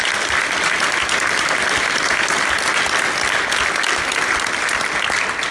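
Audience applauding: many people clapping at once, starting suddenly and dying away near the end.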